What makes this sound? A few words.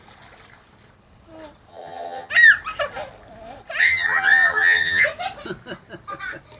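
child laughter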